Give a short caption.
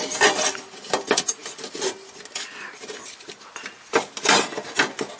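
Irregular light clicks and metallic clinks as a 7-inch round LED headlight and its chrome trim ring are handled and seated into a VW bus's headlight bucket, with some rubbing in between.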